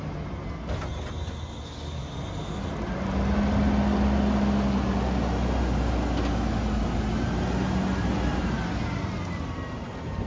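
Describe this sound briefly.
Front-loader garbage truck with a Curotto-Can arm: the diesel engine revs up to drive the hydraulics as the can is raised and dumped over the cab.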